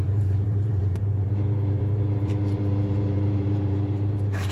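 Steady low hum of a running kitchen appliance, with a second set of steady higher tones joining about one and a half seconds in, and a few faint clicks near the end.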